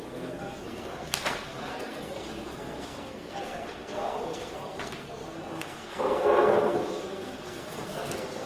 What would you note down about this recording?
The great and beautiful Utopia library. It is intended as a meeting place, so silence is not required.